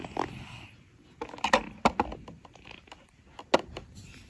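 Handling noise from a small metal-and-plastic construction-kit toy: soft rustling and a few scattered light clicks, the sharpest about three and a half seconds in.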